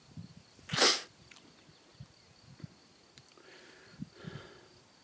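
Heavy breathing of an out-of-breath cyclist, with one loud, sharp burst of breath about a second in. A faint, steady insect trill runs behind.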